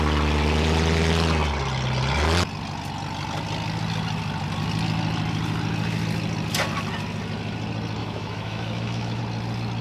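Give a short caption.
4WD engines working hard up a steep rutted track, with revs rising and falling: a Land Rover Discovery's 3.9-litre V8 among them.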